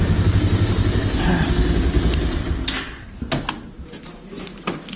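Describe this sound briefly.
Bajaj Pulsar 180's single-cylinder engine running at low speed.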